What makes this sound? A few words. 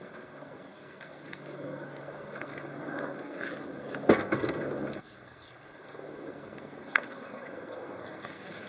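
hammer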